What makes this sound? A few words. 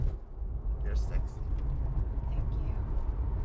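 car engine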